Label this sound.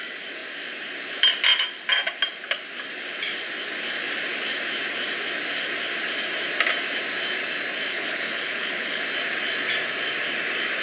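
glass clink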